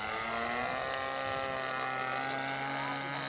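Engine of a radio-controlled Piper Cub-style scale model airplane running in flight overhead, a steady buzzing note that grows louder and dips slightly in pitch early on, then holds.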